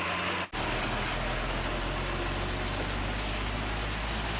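Heavy diesel dump-truck engine running steadily under load as it hauls on a tow cable, a deep low drone. The sound breaks off for an instant about half a second in, then carries on.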